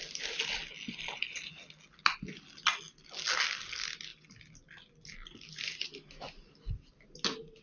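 Close-up eating sounds of a chicken shawarma wrap: a bite, then chewing with short, sharp clicks at irregular intervals.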